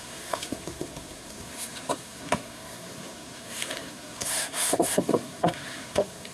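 Light taps and clicks of a foam ink blending tool and plastic ink pad cases on a craft table, with a short rub of the blending foam across an ink pad about four and a half seconds in, followed by a quick run of clicks.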